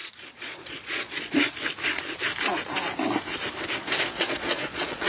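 Quick, repeated scraping and rubbing strokes: moss and weeds being scrubbed off a grave headstone that lies buried in the grass.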